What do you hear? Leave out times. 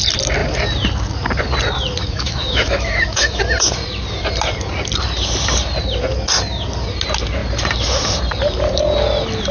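Close-up eating sounds: short, sharp sucking slurps and lip smacks, scattered irregularly, as cooked snails are sucked from their shells and eaten with rice. Chickens cluck in the background.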